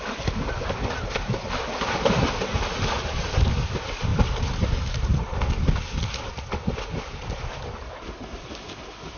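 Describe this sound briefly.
Pool water splashing and churning as swimmers kick and thrash, with surges of heavier splashing and low gusts of wind buffeting the microphone.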